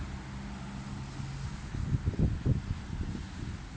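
Street traffic: cars driving past with a steady hiss and a low engine hum in the first second or so. Wind buffets the microphone in gusts about two seconds in.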